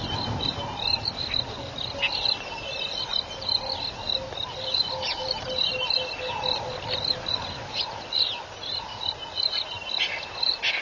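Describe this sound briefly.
Bush night-insect chorus.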